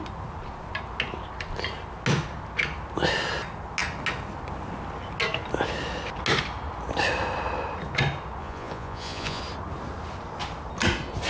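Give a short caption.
Hand tools clicking and scraping against handbrake shoe springs and clips on a rear brake backing plate as they are fitted: irregular sharp metallic clicks and taps, some ringing briefly.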